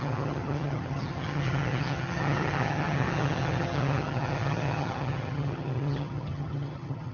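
A motor vehicle passing by: a low engine drone with road noise that swells to a peak midway and fades toward the end.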